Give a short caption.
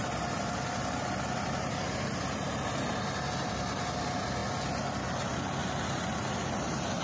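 Tractor-driven threshing machine running steadily, its drum powered through a shaft from the tractor's engine as sesame stalks are fed in, making a loud, even mechanical noise with a low pulsing beat.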